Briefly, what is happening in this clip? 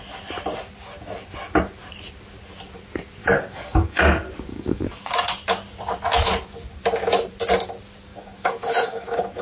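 Steel hand tools clinking, tapping and scraping against the metal parts of a Ford Model T transmission: the band ears, springs and adjusting nuts.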